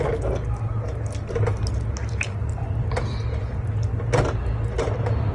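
Silicone spatula stirring a thick creamy chicken and vegetable sauce in a pan: soft wet squelches and scattered light clicks, over a faint low hum.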